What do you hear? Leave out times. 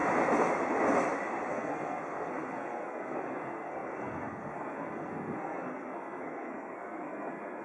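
JR Freight EF66 electric locomotive and container wagons passing through at speed, with rail-joint clickety-clack repeating steadily.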